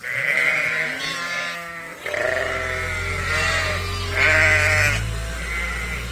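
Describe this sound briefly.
A flock of Dorset sheep, ewes and lambs together, bleating constantly in many overlapping, wavering calls.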